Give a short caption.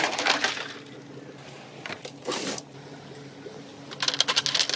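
Small billiard balls rolling and clacking along a plastic rain-gutter marble run: dense clicking and rattling that comes in bursts.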